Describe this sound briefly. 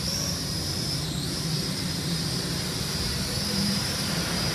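Small toy quadcopter drone with four tiny propellers whining in flight, the high pitch wavering up and down as its motors speed up and slow down.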